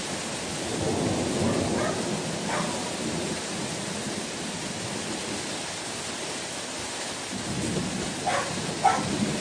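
Steady rain with thunder rumbling. The rumble swells about half a second in and again near the end.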